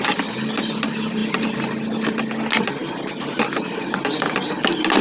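Scattered metal clicks and knocks as a rusty pipe wrench is picked up out of a plastic tray and worked in the hands. The two loudest knocks come just past the middle and near the end.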